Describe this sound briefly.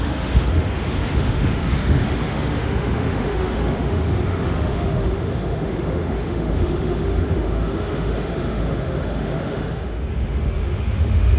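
Jet airliners taking off one after another: a loud, steady rush of engine noise at takeoff thrust with a deep rumble, swelling as each aircraft passes.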